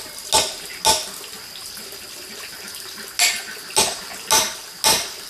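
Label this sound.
running water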